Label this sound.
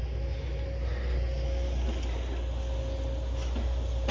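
excavator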